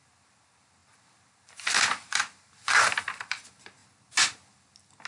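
Several short bursts of rustling noise, starting about one and a half seconds in and coming roughly once a second, the longest near the middle.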